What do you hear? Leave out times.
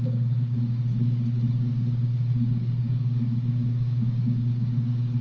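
Steady low electrical hum.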